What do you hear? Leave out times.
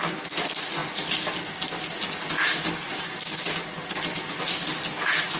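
Steel balls rolling and rattling along the plastic rails and ramps of a Fischertechnik ball contraption, with frequent irregular sharp clicks as balls knock against the parts. A faint steady machine hum runs underneath.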